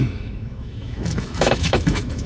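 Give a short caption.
Irregular light clinks and rattles.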